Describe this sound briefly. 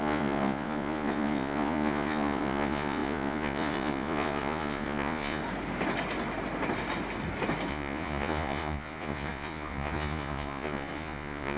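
Diesel-hauled freight train of tank wagons passing, engines running under the steady rumble of the train, with wheels ticking over rail joints.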